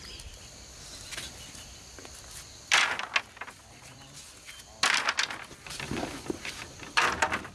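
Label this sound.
bamboo poles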